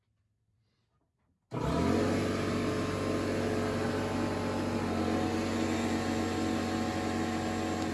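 Several electric appliances running off an inverter switch on together about one and a half seconds in and run steadily with a loud humming whir. This is a deliberate surge load on the 12 V lithium iron phosphate battery, which is drawing about 350 amps.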